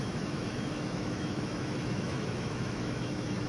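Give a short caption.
Softflow jet dyeing machines running in a dyehouse: a steady, even machinery rush with a faint steady whine.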